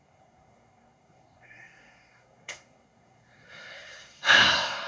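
A man's loud sigh, an audible exhale that starts about four and a half seconds in and fades away, preceded by a single sharp click near the middle; otherwise very quiet room.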